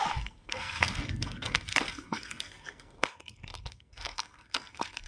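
Clear plastic parcel wrap crinkling and rustling as it is handled and cut open with scissors, in irregular crackles.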